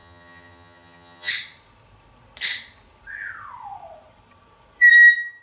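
African grey parrot calling: two short harsh squawks, then a whistle that slides down in pitch for about a second, and near the end a short, clear whistled note.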